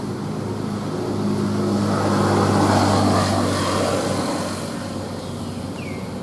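Engine hum of a passing motor vehicle, swelling to a peak about three seconds in and then fading. Two short falling chirps come near the end.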